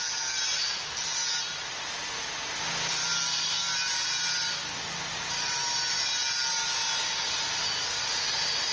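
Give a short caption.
An electric grinder working on steel.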